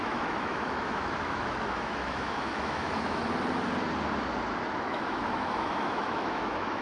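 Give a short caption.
Steady rushing noise of distant vehicles, even and unbroken, with no siren.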